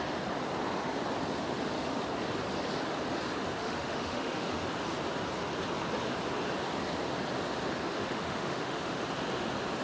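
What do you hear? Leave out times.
River rapids rushing over rocks close by, a steady, unbroken roar of white water.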